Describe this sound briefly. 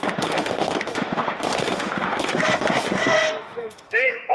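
9 mm pistols firing in rapid, overlapping shots from several shooters at once.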